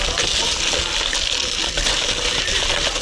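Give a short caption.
Bicycle running on 32 mm gravel tyres over a dirt and gravel trail: a steady crackling crunch from the tyres, with frequent small clicks and rattles from the bike and a low rumble underneath.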